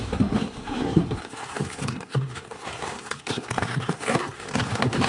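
Camera gear being rummaged through in a fabric storage bin: straps, bags and cardboard boxes rustling, with many small irregular clicks and knocks.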